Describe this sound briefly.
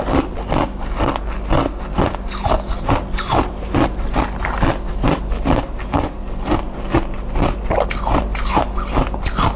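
Close-miked crunching and chewing of frozen jelly pieces: a steady, rapid run of crisp bites and crackles with no pause.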